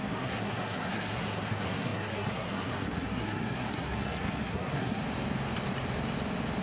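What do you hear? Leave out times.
A working wood chipper and an excavator running steadily together.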